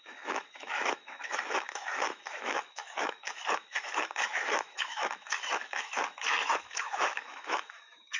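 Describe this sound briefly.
Thin ice chips coated in milk and matcha powder being chewed close to the microphone: rapid, dense crunching and crackling, with a couple of brief lulls. A faint steady high whine runs underneath.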